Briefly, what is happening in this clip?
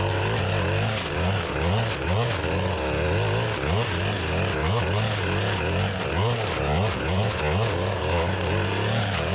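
Stihl FS-561C two-stroke clearing saw running at high revs as it cuts and mulches blackberry bramble.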